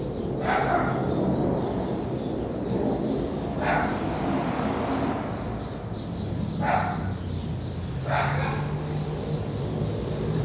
Braddock Street Backyard - Thursday afternoon in North Philadelphia
Recorded w/ Sound Devices MixPre-6 w/ Studio Projects C-4 Small Diaphragm Stereo Pair Microphones in a Philadelphia backyard at 4:30 pm on Thursday afternoon.
Pennsylvania, United States of America, 26 March, 16:40